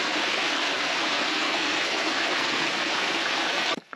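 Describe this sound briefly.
Small mountain stream cascading over boulders in little waterfalls, a steady loud rush of water.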